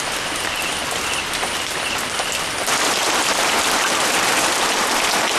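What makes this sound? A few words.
bowl tossing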